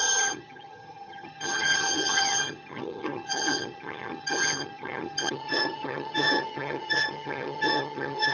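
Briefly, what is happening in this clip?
CNC router spindle whining steadily while its bit carves a relief pattern into a board, the cutting noise coming and going in quick repeated bursts as the head traces the design.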